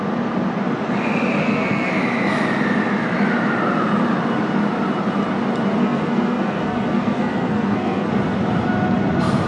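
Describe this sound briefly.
Electric limited express train running at a station platform.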